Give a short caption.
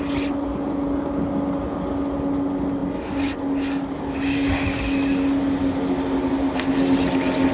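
Boat engine running steadily, a low hum that holds one pitch.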